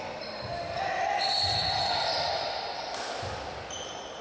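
A basketball bouncing on a hardwood court, with sneakers squeaking on the floor and voices echoing in the gym. The voices are loudest around the middle.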